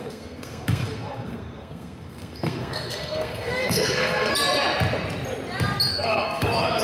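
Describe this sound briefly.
Basketball bouncing on a hardwood gym floor during play, under many overlapping voices of players, coaches and spectators shouting and calling out, with the hall's echo.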